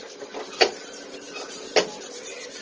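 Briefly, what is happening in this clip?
Bricklayer's steel trowel scraping and tapping against brick and mortar in short, irregular strokes.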